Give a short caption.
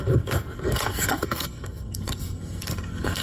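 Hands handling a cardboard trading-card box and lifting foil booster packs out of it: a string of light, irregular taps, scrapes and rustles.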